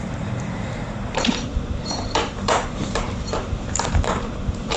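A cat batting at a three-tier plastic ball-track toy, giving a run of about eight irregular sharp clicks and taps of paw and balls on the plastic.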